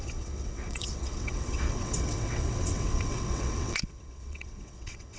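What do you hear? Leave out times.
Small scattered clicks and scratches of pet rats' claws on a wire-mesh cage as they scramble about and are picked up.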